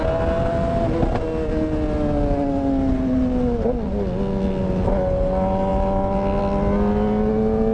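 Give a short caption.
2019 Yamaha R6 599 cc inline-four engine through an Austin Racing exhaust, heard from the rider's seat while riding. The engine note rises and falls smoothly with the throttle, with several brief sharp dips in pitch, over low wind rumble.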